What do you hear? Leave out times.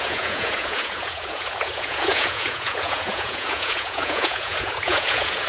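Sea water rushing and splashing along a sailing yacht's hull under sail.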